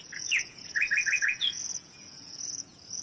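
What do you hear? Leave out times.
Crickets or other insects chirping in a steady, even pulse, with a few quick bird chirps.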